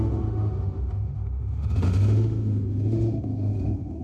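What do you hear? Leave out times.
2018 Chevrolet Camaro's naturally aspirated V8 running and revving as the car pulls away.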